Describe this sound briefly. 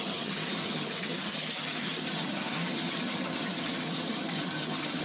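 Steaks sizzling steadily as they sear on a ridged grill pan over a gas flame.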